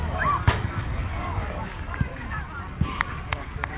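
Players' shouts and calls from across a football pitch, with one sharp knock under a second in and a quick run of sharp clicks near the end, over a steady low rumble.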